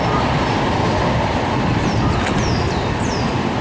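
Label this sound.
skateboard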